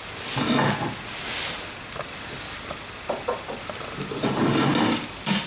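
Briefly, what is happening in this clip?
Red plastic pCornet and its small parts being handled on a wooden floor: rubbing and light clicks and knocks.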